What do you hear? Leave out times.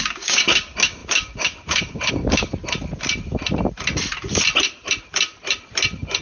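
1922 3 hp Bates & Edmonds Bull Dog hit-and-miss stationary engine running: a fast, even clicking clatter.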